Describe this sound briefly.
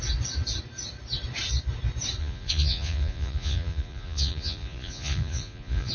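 Small birds chirping: short, high, falling chirps repeated irregularly throughout, over a faint low rumble.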